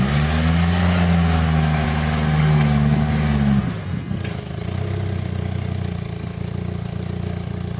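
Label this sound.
buggy engine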